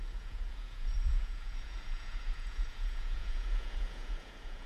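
Wind buffeting the microphone over a steady rushing noise, loudest about a second in.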